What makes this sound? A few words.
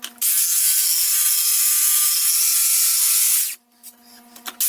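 jigsaw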